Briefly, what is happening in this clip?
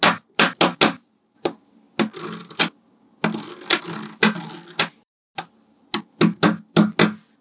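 Small magnetic balls clicking sharply into place as blocks and panels of them are pressed together, in irregular single clicks and quick runs of clicks.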